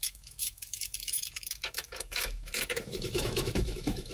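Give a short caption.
Scattered light clicks and rattles in a truck cab.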